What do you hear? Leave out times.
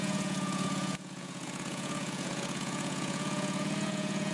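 Engine of a twin-tracked ATV running steadily at a fairly constant speed.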